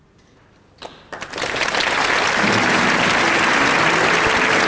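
Audience applauding: clapping breaks out about a second in and quickly swells to loud, steady applause.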